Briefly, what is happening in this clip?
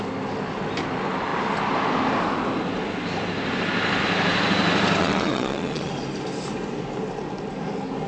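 A pickup truck passing in the opposite lane.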